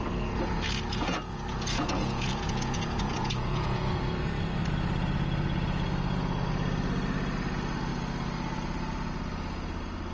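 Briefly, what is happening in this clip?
An engine running steadily.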